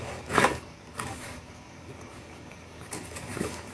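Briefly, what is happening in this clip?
Cardboard product box being opened and handled by hand.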